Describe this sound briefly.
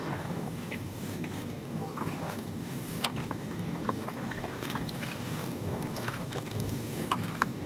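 Kayak paddled with a double-bladed paddle on calm water: water swishing and dripping off the blades.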